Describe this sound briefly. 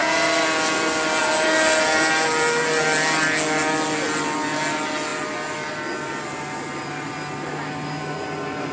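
RC model Batplane in flight, its motor and propeller giving a steady whine of several pitches that shift as it manoeuvres.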